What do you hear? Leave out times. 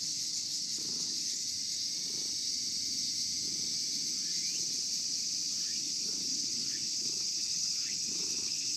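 Steady high-pitched drone of insects.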